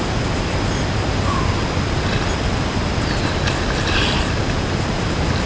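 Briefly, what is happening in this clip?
Steady wind rushing over an action camera's microphone, with a few faint chirps.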